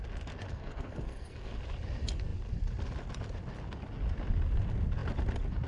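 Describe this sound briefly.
Mountain bike ridden fast down dirt singletrack, heard from a camera on the rider: a heavy rumble of wind on the microphone and tyres on dirt, with frequent sharp clicks and knocks from the bike rattling over bumps.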